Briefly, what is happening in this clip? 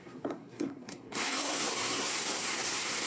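Black & Decker cordless screwdriver with a Torx T-20 bit backing screws out of a dishwasher door panel. It runs in two spells.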